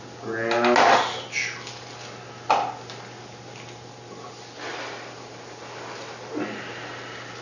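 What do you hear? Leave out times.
Kitchen meal-prep handling: plastic food containers and lids knocking on the countertop.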